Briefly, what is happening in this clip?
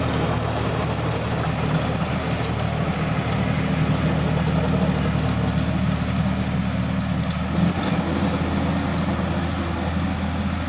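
Sonalika DI-50 RX tractor's diesel engine running steadily under load while it pulls a rotary tiller.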